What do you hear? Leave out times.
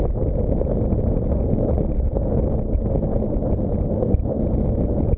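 Steady rush of wind buffeting the microphone and water churning under a towed banana boat moving at speed, with a faint steady engine drone from the tow boat underneath.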